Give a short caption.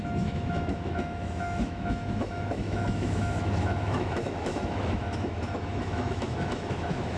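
JR Kyushu KiHa 200 diesel railcar passing over a level crossing, its engine rumbling and its wheels clacking over the rail joints, while the crossing's warning bell rings steadily.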